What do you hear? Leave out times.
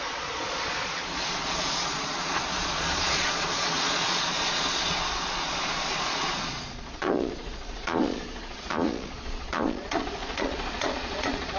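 Cutting torch hissing steadily as it burns through ship steel plate.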